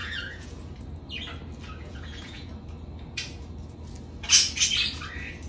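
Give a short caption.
Indian ringneck parakeet giving short, high-pitched squawks and chirps, singly and in quick clusters.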